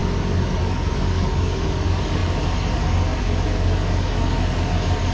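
Loaded cargo trucks' diesel engines labouring up a steep hairpin climb: a loud low rumble with a fast pulsing beat, the helicopter-like throb a truck on this climb is known for.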